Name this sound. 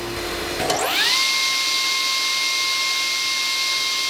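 table saw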